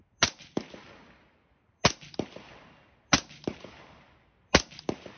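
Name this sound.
rifle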